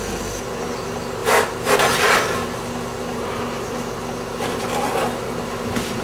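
A faint steady buzzing hum, with short scrapes about one and a half seconds in and again about four and a half seconds in as a metal spatula lifts a rumali roti off a flat iron griddle onto a wire rack over an electric coil burner.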